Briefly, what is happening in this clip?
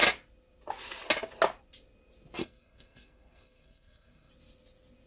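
Spice shakers being handled over a glass casserole dish: a few scattered clinks and knocks as containers are picked up and set down.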